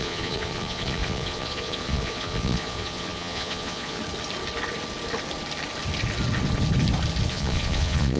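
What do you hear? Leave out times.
Wind buffeting the camera microphone outdoors.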